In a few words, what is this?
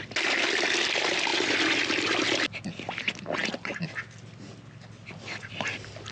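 pig drinking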